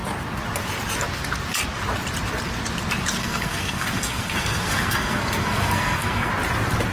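A pig chewing whole mandarin oranges, peel and all, from a steel bowl: wet munching with a few sharp clicks, the loudest about one and a half seconds in and two more near the end.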